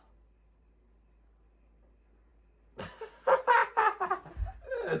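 A quiet pause, then about three seconds in a man and a woman burst out laughing loudly in short, hearty bursts.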